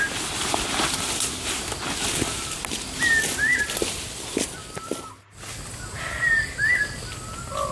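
A bird calling in short paired whistled notes, heard three times, over scattered snaps and rustles of footsteps through undergrowth. The sound cuts out briefly a little past the middle.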